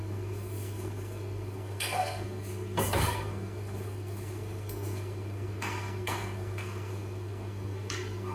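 Scattered clinks and knocks of steel kitchen utensils and pans, the loudest a sharp knock about two and a half seconds in, over a steady low hum.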